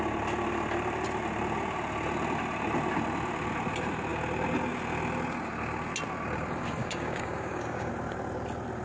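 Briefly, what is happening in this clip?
JCB backhoe loader's diesel engine running steadily as the machine drives and turns across the field.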